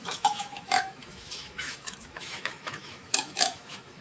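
Metal spoon scraping and clinking against a tin can as chopped tomatoes are scooped out: a few light clinks, some with a brief ring.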